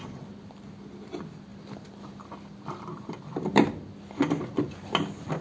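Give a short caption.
Oil filter canister and its lid being handled and seated by hand.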